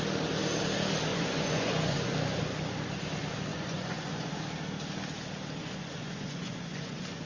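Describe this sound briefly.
A motor vehicle passing by.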